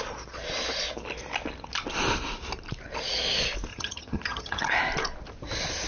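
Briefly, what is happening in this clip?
Close-miked eating of spicy tteokbokki and fried snacks.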